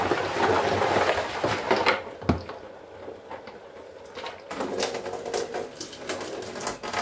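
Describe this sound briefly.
Homebrew sterilising gear being handled in a plastic bucket.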